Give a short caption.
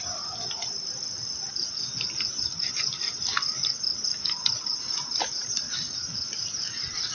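Steady high-pitched chorus of crickets chirping at night, with a few scattered clicks.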